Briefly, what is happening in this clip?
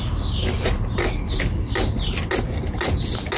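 Irregular light metallic clicks and clinks as the alternator and nearby engine-bay parts are shifted by hand, about a dozen over a low steady hum.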